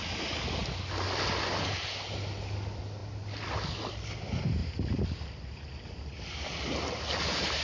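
Small sea waves breaking and washing up a pebble beach, the hiss swelling and falling in surges every few seconds. Low wind buffeting on the microphone about halfway through.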